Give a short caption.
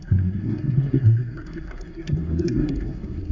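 Water movement heard with the microphone underwater as a snorkeler swims with fins: irregular low, muffled surges, with scattered faint ticks.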